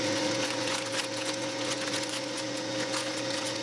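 Plastic zip-top bag crinkling and crackling as a hand works a chicken breast around in the flour inside it, with a steady hum underneath.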